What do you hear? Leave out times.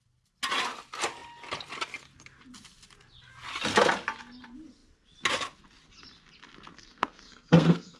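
Irregular bursts of scraping and sharp knocks from hand work on a wall, opening and plastering a doorway.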